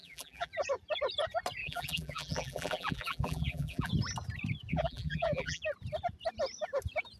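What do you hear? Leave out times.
Young francolins clucking and peeping in short, repeated calls while pecking and scratching in loose soil, with clicks and bursts of scratchy rustling.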